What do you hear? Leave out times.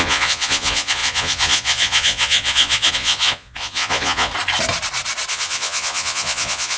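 Sandpaper rubbed by hand over an old sword's metal hilt and blade in fast, even back-and-forth strokes.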